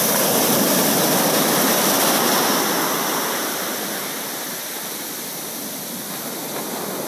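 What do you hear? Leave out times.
Small ocean waves breaking and washing up a sandy beach, the surf swelling and fading in long surges.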